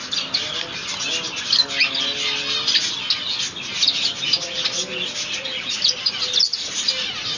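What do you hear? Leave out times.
A mixed aviary of zebra finches and Bourke's parakeets, many small birds chirping and calling continuously in quick, overlapping high notes.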